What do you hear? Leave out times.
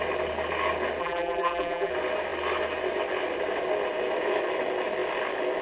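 A steady mechanical whir with hiss, even in level.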